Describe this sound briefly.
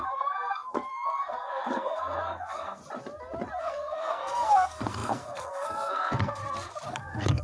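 Laying hens clucking and calling continuously in a poultry house, many short calls overlapping.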